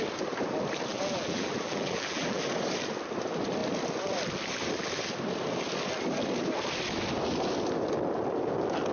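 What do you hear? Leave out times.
Steady rush of wind and sea aboard a small fishing boat, with waves splashing against the hull.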